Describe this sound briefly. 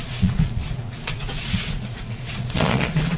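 Hands gathering up opened trading card boxes and packaging on a desk: scattered light knocks and handling sounds.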